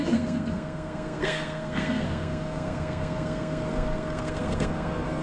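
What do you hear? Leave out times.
Steady electrical hum of running TMS lab equipment, a Magstim stimulator with a cooling fan, holding one constant mid-pitched tone over a low drone.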